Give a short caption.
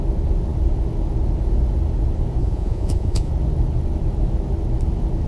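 Steady low hum and rumble of room background noise.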